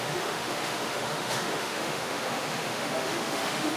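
Steady rushing noise, like running water or a busy hall's background hiss, with one faint click about one and a half seconds in.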